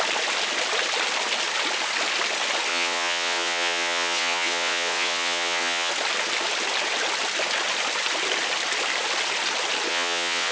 Ulm, Germany - Fountain near Ulmer Münster
one of the many fountains around the Münster
4 July 2009, ~14:00